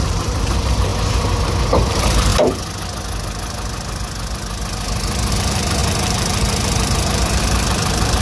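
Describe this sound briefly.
Volkswagen Polo Vivo 1.4 four-cylinder petrol engine idling with the bonnet open.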